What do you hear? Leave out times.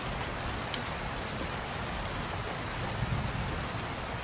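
Steady rain: an even hiss with light patter, and a couple of soft low thumps.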